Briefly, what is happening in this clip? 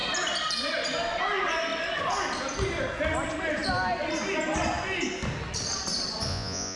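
A basketball bouncing repeatedly on a hardwood gym floor during play, with players' and spectators' voices calling out across the gym.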